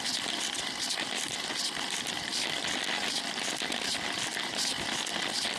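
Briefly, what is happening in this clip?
Wind noise and road rattle on a moving bicycle's Cycliq camera microphone: a steady rush with dense crackling from the camera housing vibrating. It runs on with no break.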